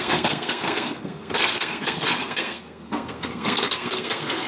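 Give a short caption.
Excavator's diesel engine running steadily while its steel bucket digs and scrapes through rocky soil, with a constant clatter and knock of stones.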